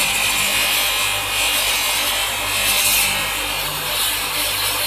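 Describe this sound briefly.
Steel axe head being ground on an abrasive sanding disc driven by a bench-mounted electric motor: a loud, steady rasping over the motor's hum.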